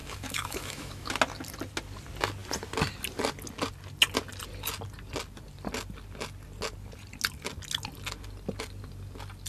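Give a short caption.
Close-miked chewing and crunching of roast suckling pig, with many irregular bites and crunches from two eaters. A faint steady low hum lies underneath.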